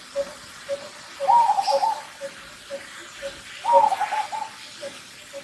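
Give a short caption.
Bird calls.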